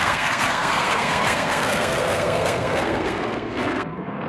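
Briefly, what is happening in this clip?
Sukhoi Su-27 fighter jet flying its display.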